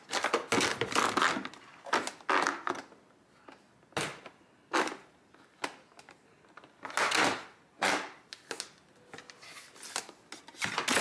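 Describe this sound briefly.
Plastic drawer organizer trays being handled and set into an empty kitchen drawer: irregular clacks and knocks of plastic against the drawer and against each other, in several short bursts.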